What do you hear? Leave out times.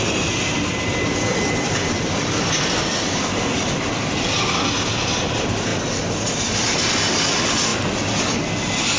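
Covered hopper cars of a phosphate unit train rolling past, steel wheels clacking over rail joints in a steady, continuous rumble. Bursts of high-pitched wheel squeal come and go throughout.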